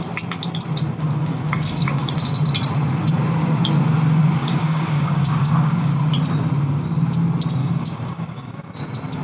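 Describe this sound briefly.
A small metal tin heated over a candle flame, giving off a dense run of irregular crackling and ticking clicks, over a low steady hum.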